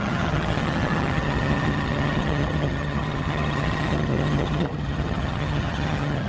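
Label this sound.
backhoe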